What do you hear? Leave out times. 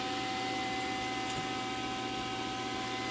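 Electric circulation fan running steadily: a constant mechanical hum with several unchanging tones in it, and a few faint clicks.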